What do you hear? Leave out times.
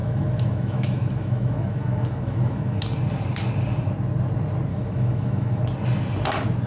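Sharp metal clicks and taps, about five of them, from a small hex key and screws on the aluminium body of a model nitro engine being assembled by hand.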